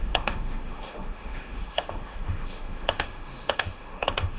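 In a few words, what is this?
computer mouse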